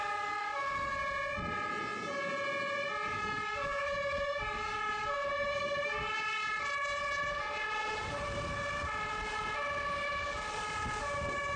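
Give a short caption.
Two-tone sirens of passing fire engines, alternating steadily between a high and a low tone.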